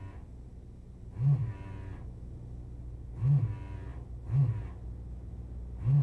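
Vacuum pump of a PACE desoldering station, feeding an SX-70 desoldering handpiece, switching on in five short bursts, each a brief low hum with a thud at its start. A steady low hum runs between the bursts. The suction is drawing molten solder off the surface-mount pads.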